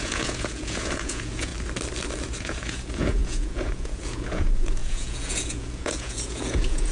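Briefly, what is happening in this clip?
Hands crushing and crumbling gym chalk and reformed chalk pieces in loose powder. The crunching is soft and dusty, with sharp snaps scattered through it as firmer pieces break.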